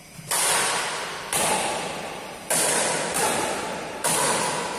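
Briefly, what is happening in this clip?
Badminton rally.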